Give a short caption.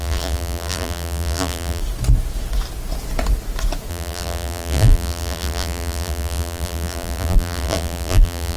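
Baseball trading cards being slid off a hand-held stack and dropped onto piles on a table.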